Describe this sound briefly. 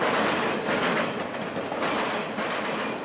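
Freight train passing close.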